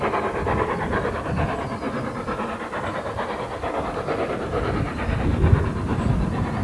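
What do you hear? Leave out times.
Steam locomotive working a train out of sight, its exhaust beats chuffing rhythmically with a hiss of steam; the engine is LSWR S15 4-6-0 No. 506, a two-cylinder engine.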